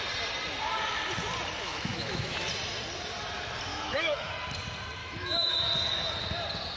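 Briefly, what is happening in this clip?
A basketball bouncing on a hardwood gym floor, with overlapping voices of players and spectators echoing around a large gym.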